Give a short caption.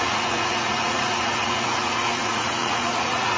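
RevAir reverse-air hair dryer running steadily: a continuous rush of air with a steady hum as its motor pulls air through the hose and wand, drawing a section of hair in to dry it.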